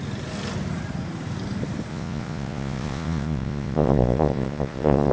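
Motorcycle engine running as the bike rides along a street, with wind buffeting the microphone; from about four seconds in a louder, choppy, irregular noise sets in over the engine.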